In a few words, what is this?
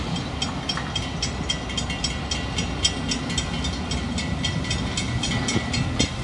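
crossing bell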